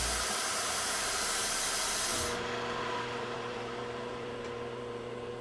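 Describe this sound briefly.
CNC milling machine's end mill cutting, with a loud hiss of spray over the spindle.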